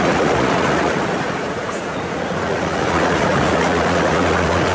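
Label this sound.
river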